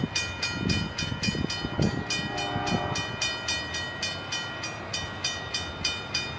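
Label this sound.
crossing bell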